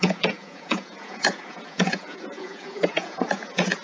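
Computer keyboard typing: about a dozen separate key clicks at an irregular pace.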